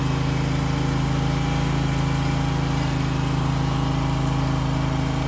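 Electric pump on a spot-sprayer tank running with a loud, steady hum and hiss, recirculating the spray mix to keep it agitated.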